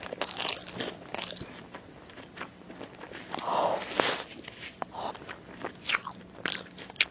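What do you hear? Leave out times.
Close-miked mouth sounds of eating rice with fish curry and fried fish by hand: chewing and crunching.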